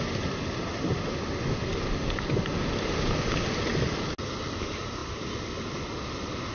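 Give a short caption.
Hurricane winds gusting hard and buffeting the microphone over a steady hiss of wind and rain.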